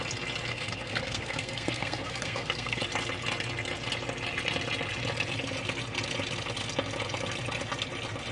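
Stream of water pouring and splashing onto plastic bubble wrap laid over the substrate during an aquarium's first fill, a steady splashing that stops abruptly near the end.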